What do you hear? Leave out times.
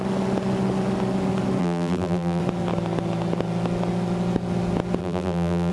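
DJI Phantom 2 quadcopter's motors and propellers, heard from the camera on board, running with a steady hum in flight. The pitch shifts slightly a few times as the motor speeds change.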